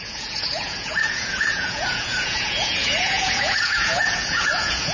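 Animal calls over a steady high hiss of forest ambience: many short calls, each a quick upward sweep that levels off into a brief held note. They begin about a second in and come more thickly, overlapping, toward the end.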